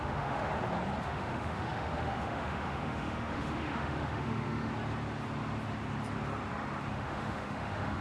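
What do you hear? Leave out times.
Steady outdoor background noise with faint, distant voices coming and going.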